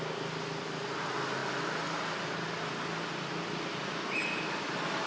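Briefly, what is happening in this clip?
A motor vehicle engine running steadily with a low hum.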